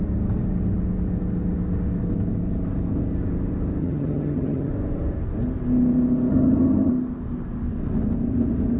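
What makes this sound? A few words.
car engine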